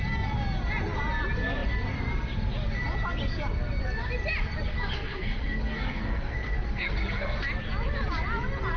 Yangpu Park, Shanghai - In the Square
Woman and child on the square, There erhu sound nearby, Binaural recording, Zoom H6+ Soundman OKM II
Shanghai, China, 26 November 2013